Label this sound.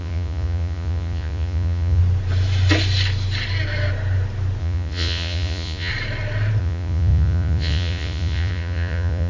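sniffing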